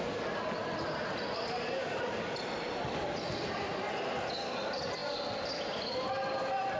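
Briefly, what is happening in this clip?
Basketball game sounds in a large gym hall: a basketball bouncing on the wooden court, short high sneaker squeaks, and players and spectators calling and chattering over a steady hall din.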